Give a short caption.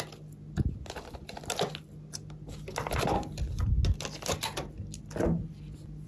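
Thin clear plastic blister tray crinkling and crackling in irregular bursts as soft slime pieces are peeled out of its cups.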